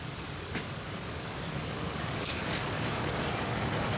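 Steady low rumble and hiss of background noise, with a few faint taps.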